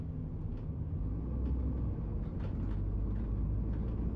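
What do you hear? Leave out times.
Scania N230UD Enviro400 double-decker bus heard from on board while under way: its diesel engine and ZF Ecomat automatic gearbox running steadily, with road noise and frequent rattles and knocks from the body.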